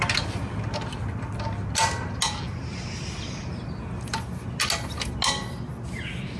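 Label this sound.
wrench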